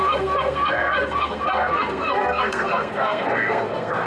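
Several gulls calling, short squawking calls coming several times a second and overlapping.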